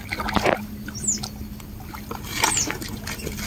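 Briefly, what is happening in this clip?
A hooked rohu splashing at the water's surface while it is played on the rod.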